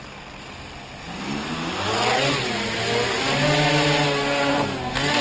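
Quadcopter's electric motors and propellers spooling up about a second in, the pitch rising, then running with a wavering pitch as the ducted platform wobbles. Near the end comes a clatter as it tips over and crashes, an instability the builders traced to a loose gyro wire.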